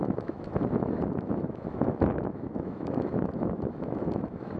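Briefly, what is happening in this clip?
Wind buffeting the microphone of a camera mounted on a moving bicycle, a continuous rushing that swells and dips, with small rattling clicks throughout.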